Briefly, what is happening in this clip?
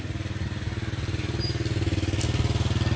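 Small engine running with a fast, even pulse, growing gradually louder.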